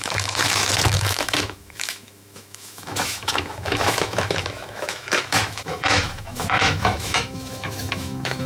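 Handling noise of wood pieces on a worktop: rustling and scraping, with a few sharp knocks a little after the middle as the blocks are set down.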